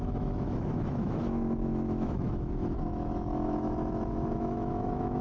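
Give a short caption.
Motorcycle with an 1100 cc engine and an SC-Project exhaust, heard from close to the exhaust, running at a steady cruise.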